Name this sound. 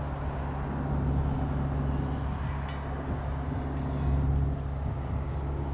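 engine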